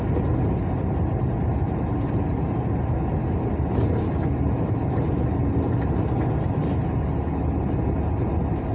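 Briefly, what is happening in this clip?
Vehicle driving along a highway: a steady drone of engine and road noise, with a faint engine tone that wavers slightly.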